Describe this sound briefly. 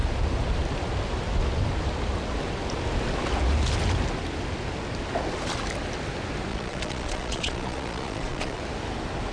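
A shallow river rushing over rocks, giving a steady hiss of moving water.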